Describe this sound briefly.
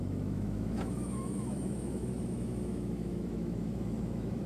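JCB 3DX backhoe loader's diesel engine running loud and close while the machine works, its revs rising and falling.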